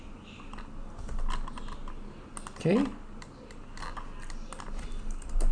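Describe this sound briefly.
Light, irregular clicking and tapping of computer input at a desk.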